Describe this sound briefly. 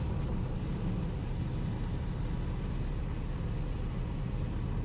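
Car cabin road noise while driving on a wet road: a steady low drone from the engine and tyres with an even hiss, and a low hum that swells and fades a few times.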